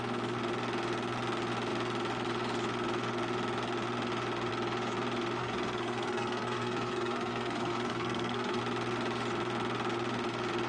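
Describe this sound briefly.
Film projector running: a steady, unchanging motor whir and mechanical clatter.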